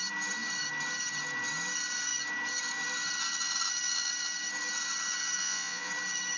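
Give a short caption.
Bandsaw running with a steady whine and hum, its blade cutting through a plywood sheet in three long stretches.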